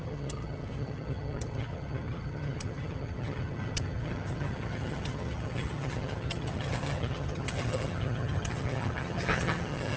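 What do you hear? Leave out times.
A slow freight train of flatcars rolling past, the wheels clicking at even intervals over the rail joints.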